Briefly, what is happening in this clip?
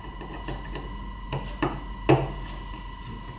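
Small screwdriver and screw clicking and scraping against the metal and plastic parts of a slide projector's slide-direction mechanism while the screw is being fitted.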